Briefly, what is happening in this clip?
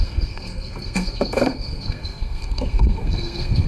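Handling noise from fishing gear on a parked scooter: rustling, small knocks and clicks.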